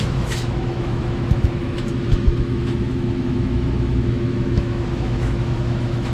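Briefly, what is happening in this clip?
Diesel engine of a Putzmeister TK70 trailer concrete pump running at a steady speed.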